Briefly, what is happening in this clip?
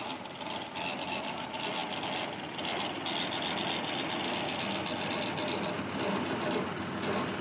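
Tractor diesel engine running steadily at the belt pulley that drives a thresher, with a fine rapid knock.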